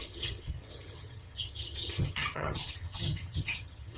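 A large kitchen knife cutting through a raw chicken's leg joint on a wooden cutting board: faint soft scrapes and a few light knocks of the blade, the loudest a dull thump about three seconds in.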